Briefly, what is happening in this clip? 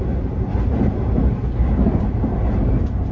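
Steady low running rumble of a JR 381 series limited express train heard from inside a passenger car.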